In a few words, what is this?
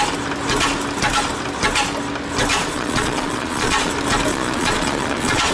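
car engine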